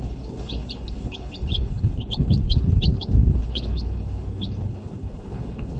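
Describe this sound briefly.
Rhode Island Red chicks, about two weeks old, peeping in many short, high cheeps.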